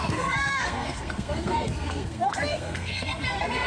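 Voices shouting and calling out during a soccer match, in short high-pitched calls near the start and again later, over steady background noise, with one sharp knock about halfway through.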